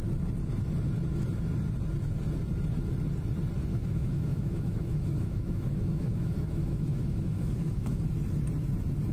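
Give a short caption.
Airliner's jet engines at takeoff thrust together with the rumble of the takeoff roll, heard from inside the passenger cabin: a loud, steady, deep roar with a faint steady hum on top.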